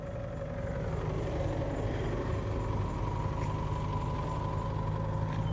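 An engine running steadily, slowly growing louder, with a low hum and a fainter higher whine.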